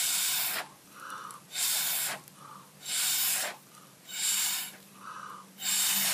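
Puffs of breath blown through a plastic drinking straw onto wet acrylic paint, pushing it into lacing. Six short breathy hisses, about one a second.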